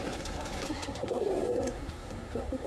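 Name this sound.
pigeon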